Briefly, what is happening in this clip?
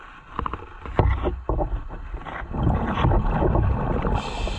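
Scuba diver breathing through a regulator underwater.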